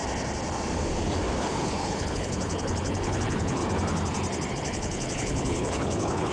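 Motorway traffic passing at speed, a continuous rush of tyre and engine noise that swells and fades as vehicles go by one after another.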